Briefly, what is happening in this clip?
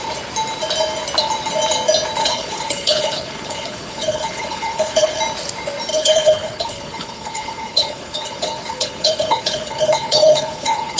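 Sheep bells clanking continuously and irregularly, several bells jangling at once, with a ringing at two steady pitches under many small metallic clinks.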